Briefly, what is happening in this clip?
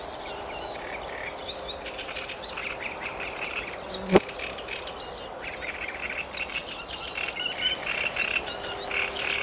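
Frogs calling in rattling bursts, in two spells with a quieter stretch between, over a steady outdoor background.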